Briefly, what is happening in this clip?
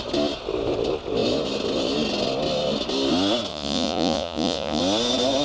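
Yamaha YZ250 two-stroke dirt bike engine being ridden hard on a trail: the revs climb and drop back over and over as the rider works the throttle and shifts.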